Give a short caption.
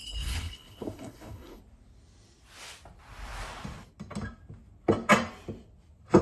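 A cast metal axe and a metal ingot being handled and set down on a wooden bench.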